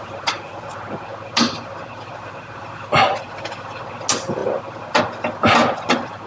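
Scattered light metallic clicks and taps, about seven at irregular intervals, from a gloved hand fitting parts onto a replacement heat exchanger under an air-cooled VW. The sharpest click comes a little under one and a half seconds in.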